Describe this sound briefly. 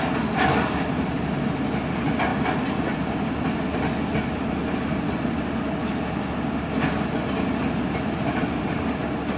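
Freight train cars rolling steadily past, wheels clacking over the rail joints.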